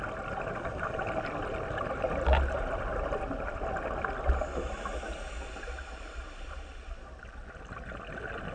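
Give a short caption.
Muffled underwater water noise heard through a GoPro Hero3 Black's waterproof housing.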